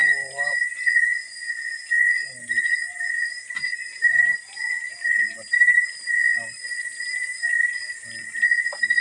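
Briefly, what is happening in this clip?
Crickets chirping in a continuous, rapidly pulsing high trill.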